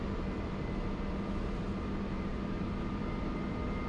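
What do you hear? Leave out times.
Resort shuttle bus in motion, heard from inside the cabin.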